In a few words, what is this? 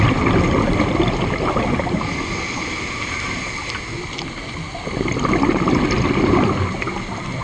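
scuba bubbles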